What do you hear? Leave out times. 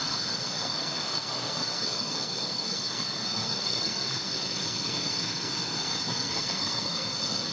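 Steady jungle ambience: a constant high-pitched insect chorus over an even rushing hiss.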